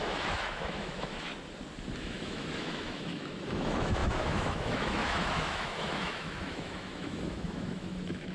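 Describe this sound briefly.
Wind buffeting a helmet-mounted camera's microphone while skis scrape and hiss over firm snow.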